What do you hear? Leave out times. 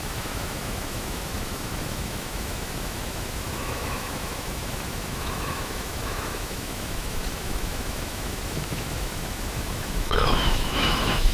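Steady hiss and low rumble of an open voice-over microphone, with no distinct events.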